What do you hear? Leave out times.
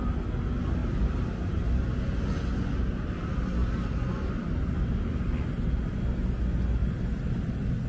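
Outdoor traffic noise from a road alongside, under a steady low rumble of wind on the microphone.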